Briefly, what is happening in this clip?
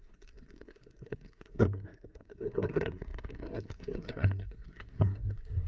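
Muffled underwater sound through a waterproof camera housing: a low rumbling wash of water movement, with scattered sharp knocks and clicks from handling the spear and a speared fish.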